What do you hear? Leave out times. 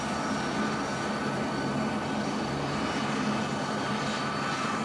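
Four Pratt & Whitney F117 turbofans of a U.S. Air Force C-17 Globemaster III running while it taxis.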